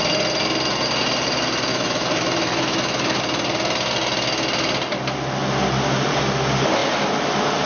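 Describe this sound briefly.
Hydraulic breaker of a B800 demolition robot hammering rapidly and continuously against the refractory brick lining of a furnace, with the machine's hydraulics running underneath.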